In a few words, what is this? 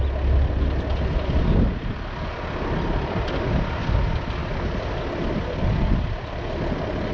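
diesel engine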